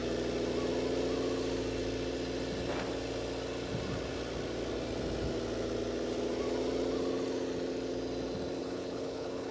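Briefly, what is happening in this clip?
Radio-controlled heavy construction models running: a steady low motor hum with a few short knocks.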